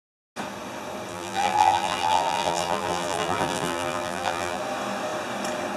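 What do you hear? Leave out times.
Tea being made with an electric kettle and a ceramic mug.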